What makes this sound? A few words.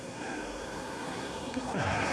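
rowing machine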